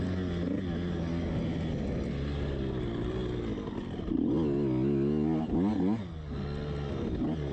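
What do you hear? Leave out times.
85cc two-stroke dirt bike engine being ridden hard.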